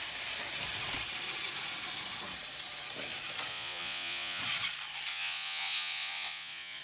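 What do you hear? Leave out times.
Battery-powered Tomy toy Thomas engine and Bulgy bus running, their small motors and plastic gears giving a steady high whirring hiss, with a couple of sharp clicks.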